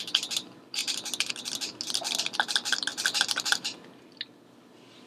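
Ground ginger being shaken from a small spice jar over a metal bowl: a faint, rapid clicking of the jar being shaken and tapped, which stops about four seconds in.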